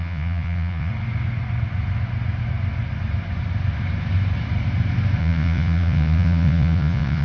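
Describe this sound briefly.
CSX freight train's diesel locomotives approaching, their low engine rumble growing steadily louder.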